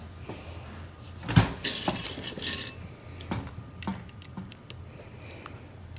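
Plastic LEGO bricks clattering against a ceramic bowl as a hand rummages through them for about a second and a half, followed by a few light clicks of pieces being handled and pressed onto the build.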